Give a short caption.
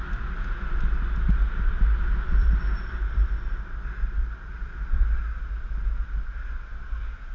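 Wind buffeting a GoPro Hero3's microphone while cycling along a city street: a deep, uneven rumble over muffled road and traffic noise.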